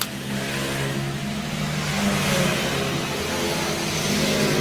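An engine running, its pitch rising and falling a little, with a couple of light clicks about a quarter second in.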